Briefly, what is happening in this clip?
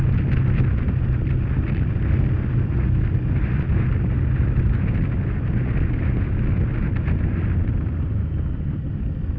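Motorcycle riding on the road, heard from a camera mounted on the bike: a steady engine drone with wind rush.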